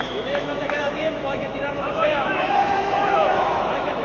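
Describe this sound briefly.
Voices in a sports hall, calling and talking over one another, with short high referee-whistle blasts.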